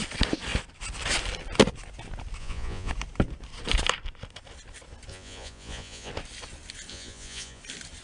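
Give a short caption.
Camera handling noise and movement: irregular knocks, clicks, scrapes and rustling as a person shifts about and handles the camera, with a few sharper thumps.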